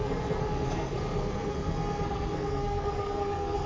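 Diesel railcar engine running steadily: a loud, even rumble with a constant droning hum at a fixed pitch.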